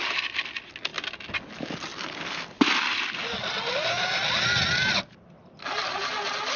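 Small metal screws and plastic caps rattling and clicking as they are sorted by hand. Then a Milwaukee cordless impact driver drives self-tapping screws into thin RV sheet metal: two runs of about two seconds each, the first with a rising whine, with a short pause between them.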